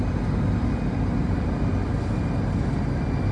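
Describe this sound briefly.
City bus's engine and tyre noise heard from inside the cabin while it drives at speed: a steady drone.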